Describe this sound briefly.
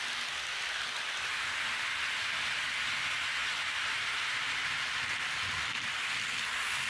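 HO scale model freight trains rolling on sectional track: a steady hissing rattle of metal wheels on the rails with the motors' hum beneath, louder as cars pass close.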